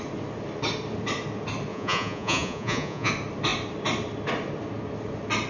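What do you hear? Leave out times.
Flat metal spatulas scraping and tapping across the frozen steel plate of a rolled ice cream machine, about a dozen quick strokes in two runs with a short pause between, over a steady mechanical hum.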